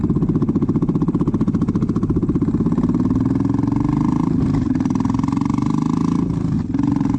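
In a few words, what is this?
motorcycle engine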